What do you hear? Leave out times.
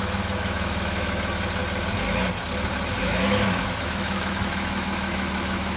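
Land Rover Discovery 3's engine running at low, steady revs as the SUV crawls over uneven grassy ground.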